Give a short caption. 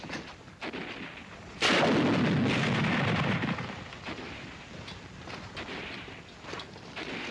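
Battle gunfire: rapid machine-gun bursts and shots, sustained and loud.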